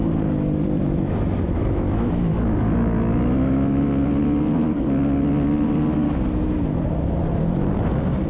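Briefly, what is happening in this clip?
A 450-class dirt bike's engine under way, its pitch climbing and dropping again several times as the rider opens and closes the throttle.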